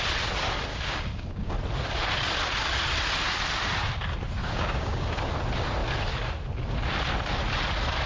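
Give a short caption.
Wind buffeting the microphone of a skier running downhill at speed, a steady low rumble.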